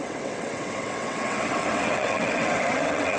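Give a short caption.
Bombardier Flexity 2 tram approaching and passing close by.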